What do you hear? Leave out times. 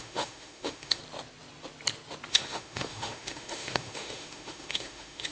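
Close-up chewing and crunching of raw young jengkol (dog fruit) beans, mixed with small clicks and crackles as the jengkol skins are peeled by hand.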